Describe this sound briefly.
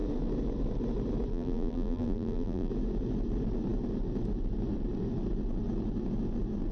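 Loud, dense rumbling noise drone that slowly sinks in pitch, with no break.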